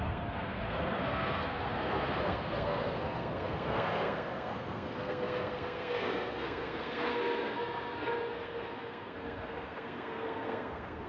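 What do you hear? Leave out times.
ANA Boeing 777-300ER's GE90 turbofans passing close by on final approach: a loud jet roar with whining tones that fall in pitch as it goes past, fading slowly as it lands.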